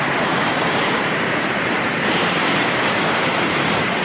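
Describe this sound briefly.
Roar of the Devil's Throat at Iguazú Falls: a loud, steady rush of a huge volume of falling water.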